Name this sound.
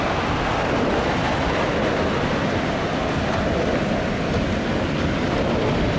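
ocean waves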